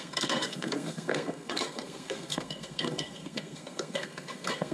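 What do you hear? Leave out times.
Screwdriver working screws out of the back of a stainless steel tap box: irregular small metallic clicks, scrapes and taps, with a few sharper knocks of the screwdriver against the box.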